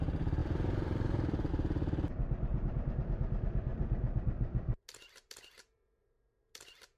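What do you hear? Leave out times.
Sports motorcycle's single-cylinder engine running at low revs with an even pulsing beat.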